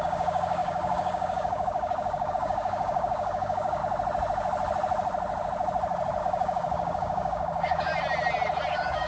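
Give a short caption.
Fire engine's siren held on one steady, unbroken tone, heard loud from inside the cab. Underneath.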